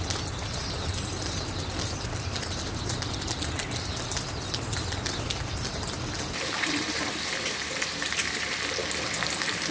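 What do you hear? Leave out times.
Bacon frying in a pan: a steady sizzle dotted with many small pops and crackles.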